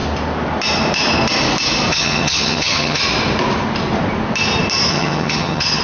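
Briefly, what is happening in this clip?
Hammer and punch driving the lifters out through the bottom of a Holden red straight-six engine block: bursts of quick, ringing metal-on-metal blows.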